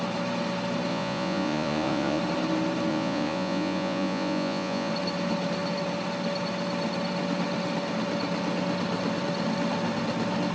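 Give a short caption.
Metal lathe running steadily while a cutting tool turns down a welded steel CV axle shaft.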